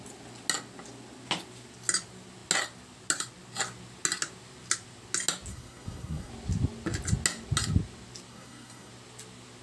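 Metal spoon and fork clinking and scraping against a ceramic plate of rice while eating: sharp, irregular clinks, about one or two a second, thinning out near the end.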